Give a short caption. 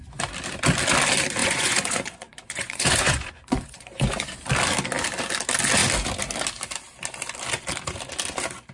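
Plastic food packaging crinkling and tearing in irregular bursts as frozen corn dogs are unwrapped. Later, a steady low hum begins and runs under a few faint handling noises.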